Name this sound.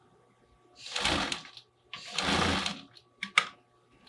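sewing machine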